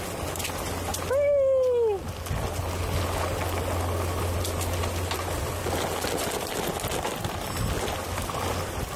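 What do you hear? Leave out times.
Gravel bike riding along a dry dirt and gravel trail: a steady rush of tyre and wind noise.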